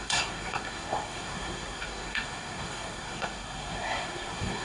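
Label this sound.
Stirling engine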